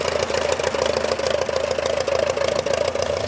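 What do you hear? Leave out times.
An antique Moline Universal tractor's engine idling with a fast, even firing beat.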